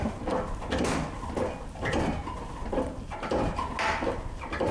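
A 10-ton hydraulic shop press being pumped by hand, bending a quarter-inch sheet-metal flange in a finger brake: a series of short clicks and creaks about twice a second, the sharpest about four seconds in.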